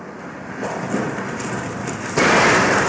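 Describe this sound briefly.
A large ferry's hull crashing into and scraping along a concrete quay wall.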